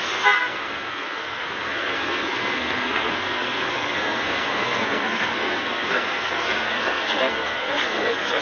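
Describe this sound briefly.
Steady road-traffic noise.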